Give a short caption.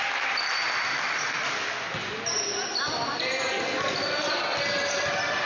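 Basketball game in a sports hall: the ball bouncing on the wooden court, players' voices and shouts echoing, and many short high squeaks from sneakers on the floor.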